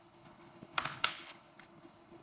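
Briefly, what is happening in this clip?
Kitchen knife cutting through a chayote and knocking on the cutting board.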